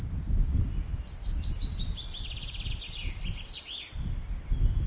Morning forest near river and train 2
Sound of spring morning in forest. Birds are singing. A river flows nearby and a train runs in distance.